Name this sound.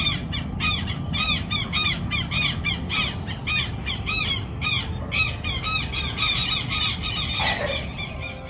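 bird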